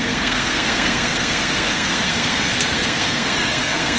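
Steady cabin noise inside an Airbus A320 in flight: the drone of the jet engines and the rush of air along the fuselage, with a faint steady tone in it.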